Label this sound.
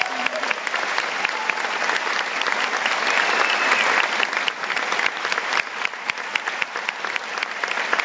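audience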